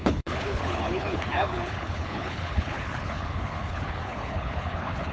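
Steady low wind rumble on a phone microphone, with faint voices talking in the distance now and then. The sound drops out for an instant just under half a second in.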